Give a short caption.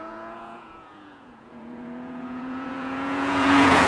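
BMW 323i (E36) with stock exhaust, its 2.5-litre straight-six accelerating hard as it approaches.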